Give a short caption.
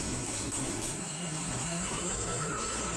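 A motor vehicle's engine passing close by.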